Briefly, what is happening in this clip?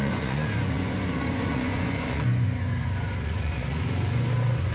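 Side-by-side UTV engine running steadily, revving up and down as the machine drives through a shallow creek.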